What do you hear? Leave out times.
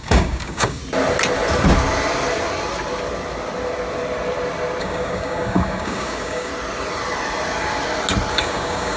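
A door latch clicks and the door knocks several times.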